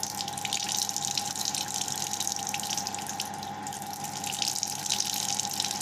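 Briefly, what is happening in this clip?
Hot water running steadily from a tap and splashing over an arm, with irregular small splashes and drips and a steady hum underneath.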